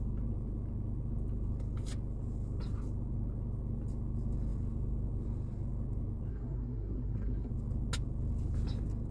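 Steady low rumble of a car heard from inside the cabin, with a few faint clicks.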